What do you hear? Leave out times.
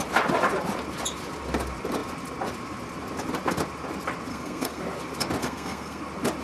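Irregular metallic clicks and taps of clecos being pushed into an aluminium aircraft wing skin, over a faint steady tone.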